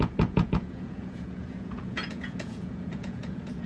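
A spoon stirring thick stew in a stainless steel Instant Pot inner pot: a quick run of scrapes and knocks, about six a second, that stops about a second in. A steady low hum carries on underneath.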